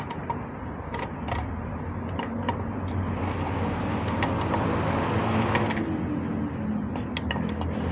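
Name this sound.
wrench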